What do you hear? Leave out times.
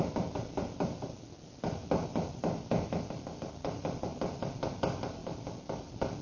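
Chalk writing on a blackboard.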